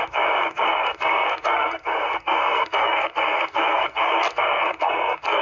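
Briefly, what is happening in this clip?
XHDATA D-808 shortwave receiver in upper-sideband mode giving out steady hiss from its speaker while being tuned step by step.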